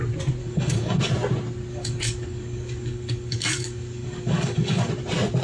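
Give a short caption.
Scattered light clicks and taps of small parts being handled during reassembly of a semi-automatic Marauder air rifle.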